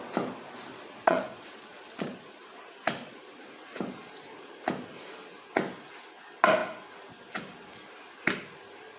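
A wooden pestle pounding dried meat, raw onion and cassava flour in a pilão mortar, a dull thud about once a second. The meat is being crushed into the flour to make paçoca.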